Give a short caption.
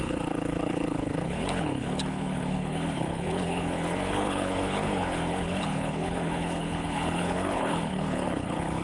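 Dirt bike engine running hard under throttle.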